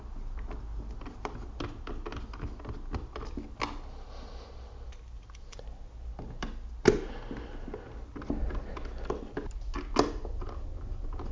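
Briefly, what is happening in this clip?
Torx 25 screws being driven by hand with a screwdriver through a mounting plate into the base of a soft tank bag: scattered small clicks, creaks and rustles of the screws, plate and bag.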